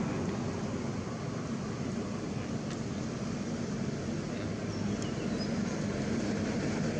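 Steady rumbling outdoor background noise, with a few faint high chirps about four and a half seconds in.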